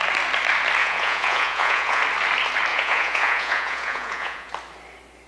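Congregation applauding, a dense patter of many hands clapping that tapers off and fades out about four and a half seconds in.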